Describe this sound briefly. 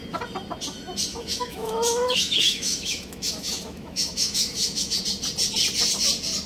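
Young chickens peeping and chirping in rapid high-pitched bursts that come and go.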